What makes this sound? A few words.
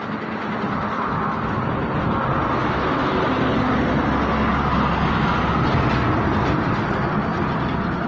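vehicle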